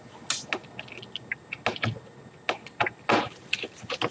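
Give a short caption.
Irregular, scattered clicks and taps of a Dell XPS 18 tablet's plastic back case being pressed down and worked with a small screwdriver while its corner screws are driven back in.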